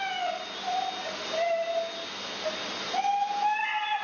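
High-velocity pet dryer blowing air through a German Shepherd's thick coat: a strong hiss of air with a whistling whine that shifts up and down in pitch.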